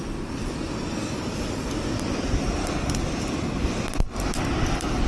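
Handheld butane torch running with a steady roar, its flame blasting into charcoal in a grill to light it. A few sharp cracks about four seconds in.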